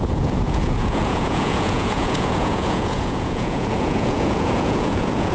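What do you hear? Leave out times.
Ocean surf washing onto a beach, with steady wind buffeting the microphone.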